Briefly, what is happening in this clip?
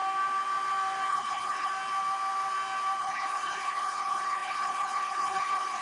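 Harbor Freight electric hoist motor running with a steady high whine, winding the cables onto the garage-door drums to raise the steel lift platform into the attic.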